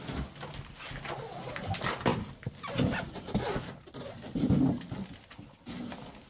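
Large cardboard box being tipped over and shifted on a tiled floor: cardboard scraping, rustling and bumping, with a couple of louder low sounds about two and a half and four and a half seconds in.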